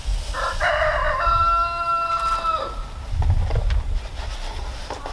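A rooster crowing once, the call ending in a long held note. A few light clicks and rattles follow near the end as feed is scooped from a metal can.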